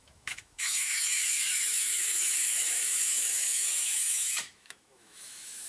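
Scoring wheel of a Fixtool rail-system tile cutter run along a 6 mm matte porcelain slab: a loud, steady scratching hiss lasting about four seconds, with a click as it starts and as it stops, then a fainter stretch near the end. The cutter's carriage runs stiffly.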